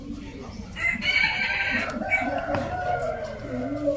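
A rooster crowing: one long crow that starts about a second in and lasts about three seconds.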